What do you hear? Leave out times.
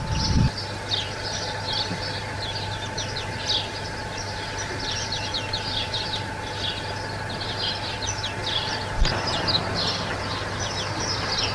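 Many small birds chirping continuously over outdoor background noise.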